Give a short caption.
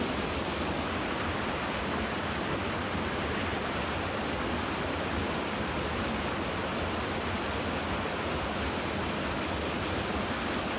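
Steady rush of a mountain stream's flowing water, an even, unbroken sound with no change in level.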